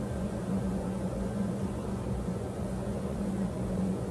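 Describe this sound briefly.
Steady hum of a running kitchen appliance motor, holding one constant low tone.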